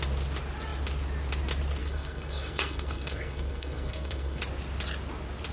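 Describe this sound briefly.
Metal spoon clinking and scraping against a glazed clay pot as soup is eaten: scattered, irregular sharp clicks, with faint bird chirps in the background.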